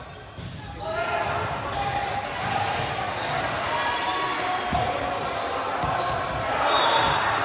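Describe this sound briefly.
A volleyball bouncing on a hardwood gym floor.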